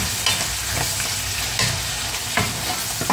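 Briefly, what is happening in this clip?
Sliced mushrooms sizzling in a non-stick frying pan while a wooden spatula stirs them, scraping and knocking against the pan in frequent, irregular clicks.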